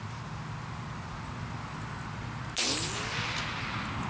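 A single suppressed .22 LR shot from a Thompson Center Contender with an AAC Element suppressor, firing CCI Green Tag ammunition, about three seconds in. The bullet strikes the dirt and ricochets downrange with a whine that trails off over about a second and a half.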